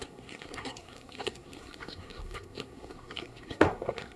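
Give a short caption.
Close-miked chewing and biting of stir-fried spicy pork (jeyuk-bokkeum) and rice: many short wet smacks and crunches in an irregular rhythm.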